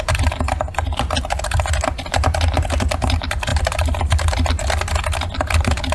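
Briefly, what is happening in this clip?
Fast, continuous typing on a Leopold FC660C keyboard with silenced Topre electrostatic capacitive switches.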